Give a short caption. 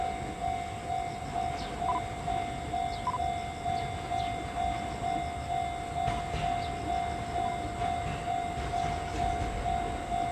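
Level-crossing warning bell ringing in rapid, even strikes.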